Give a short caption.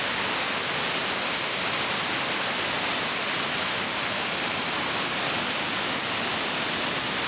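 Skoltefossen waterfall and rapids on the Neiden river: loud whitewater rushing steadily over rock.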